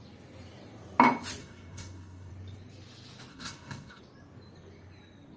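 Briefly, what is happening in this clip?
Sparse clinks and knocks of hard objects being handled, like dishes or utensils.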